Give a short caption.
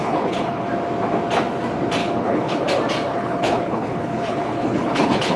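Fukuoka City Subway 1000N-series train running at steady speed, heard inside the carriage: a continuous running rumble with a steady whine, and frequent clicks of the wheels passing over rail joints.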